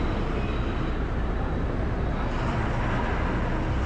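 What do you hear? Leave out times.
Steady low rumble of a diesel coach engine idling close by, mixed with road traffic noise.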